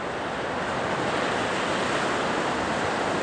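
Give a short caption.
Low surf breaking on a sandy beach.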